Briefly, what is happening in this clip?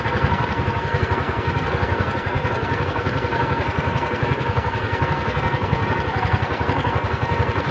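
Small wooden fishing boat's engine running steadily while trolling.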